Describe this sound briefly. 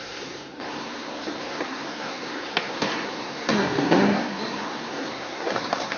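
Kitchen clatter: metal pots, pans and utensils knocking and clanking at irregular moments over a steady background noise.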